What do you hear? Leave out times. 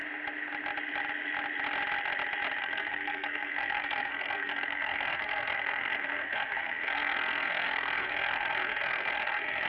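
Motorcycle running at steady road speed, its engine drone mixed with a constant rush of wind and road noise, heard from a camera mounted on the bike.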